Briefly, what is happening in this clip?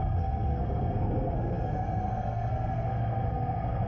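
Steady mechanical hum with a droning tone, heard underwater beside a big container ship's hull and propeller.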